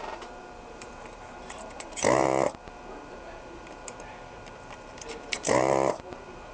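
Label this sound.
desoldering gun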